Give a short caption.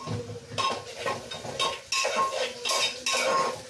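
Metal kitchen pots and utensils being handled.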